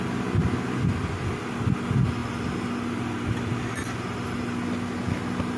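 Soft handling noise: a few dull low thumps and a short sharp click about four seconds in, over a steady low background hum.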